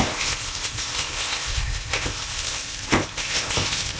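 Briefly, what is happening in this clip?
Clear plastic packaging bag crinkling and rustling as hands rummage in it and work it open.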